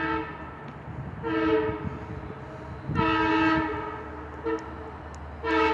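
Long Island Rail Road train's multi-tone horn blowing the grade-crossing signal: long, long, short, long blasts, the sign of a train approaching a road crossing. Before it comes one more long blast, and a steady low rumble lies underneath.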